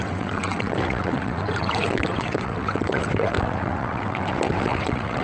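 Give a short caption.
Handling noise: irregular knocks and rustles as a phone is moved about, over a steady low hum.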